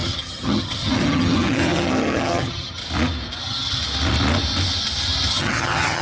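Monster truck engine revving hard in repeated surges, its pitch climbing and dropping several times. The truck is under load as it wheelies up onto its back wheels in the dirt. The engine eases off and falls in pitch near the end.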